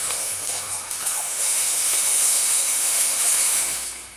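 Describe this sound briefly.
Dried white hominy (canjica) kernels poured from a plastic packet into an aluminium pot of water.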